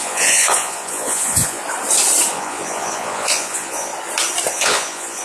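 Light clicks and taps with brief soft rustling as kitchen containers and a bowl are handled on the table, with a sharper click near the end.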